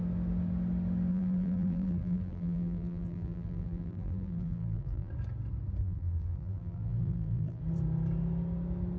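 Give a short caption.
Fiat Stilo Abarth 2.4 20V five-cylinder engine running hard at steady revs.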